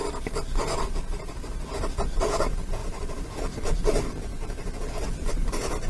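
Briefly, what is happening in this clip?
Glass dip pen nib scratching across notebook paper in quick, irregular strokes as the same word is written over and over at speed.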